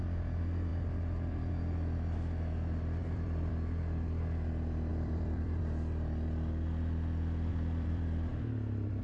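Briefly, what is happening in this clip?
Yamaha Grizzly ATV engine running under way on a dirt trail.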